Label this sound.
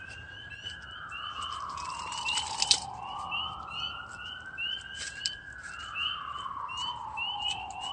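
siren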